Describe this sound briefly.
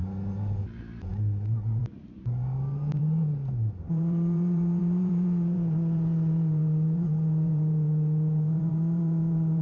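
Honda CBR600RR inline-four engine, first revving up and down in quick snatches with the throttle blipped and cut.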